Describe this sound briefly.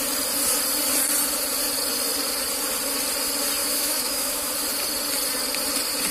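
Wild honeybees buzzing steadily as a swarm: a disturbed colony whose ground nest is being dug open.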